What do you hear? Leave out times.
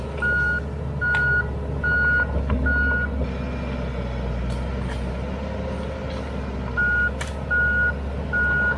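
Komatsu D31EX crawler dozer's diesel engine running steadily as it works.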